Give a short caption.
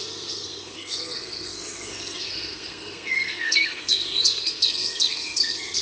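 Many small birds chirping and singing without a break: a dense chatter of quick high chirps and short sweeping notes, over a faint steady low hum.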